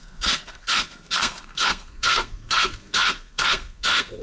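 Bamboo knife scraping the pulp off a length of enset (false banana) stem laid on a slanted wooden board, in even rasping strokes about two a second, starting just under half a second in. This is the decortication step that strips the pulp for fermented enset bread.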